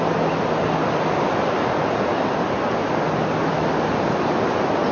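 Steady wash of ocean surf on a beach, mixed with wind noise on the microphone.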